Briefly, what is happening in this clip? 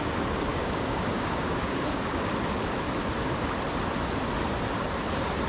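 Shallow, rocky stream rushing over a riffle of stones: a steady, even rush of water.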